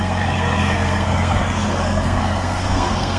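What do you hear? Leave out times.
New Holland Ghazi 480 tractor's diesel engine running steadily under load as it pulls a loaded trolley, heard from a distance as an even low hum.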